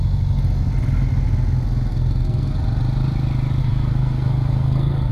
頭城鎮港口里, Yilan County - next to the beach
In the woods next to the beach, Cicadas sound, Sound of the waves, Very hot weather, Traffic Sound